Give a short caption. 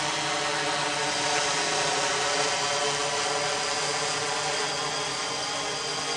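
3DR X8 octocopter's eight motors and coaxial counter-rotating propellers running in flight, a steady multi-tone whine.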